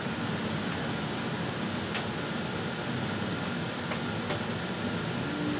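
High-pressure water spraying steadily from a self-serve car wash wand, with a few sharp clicks.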